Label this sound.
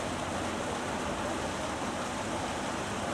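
waterfall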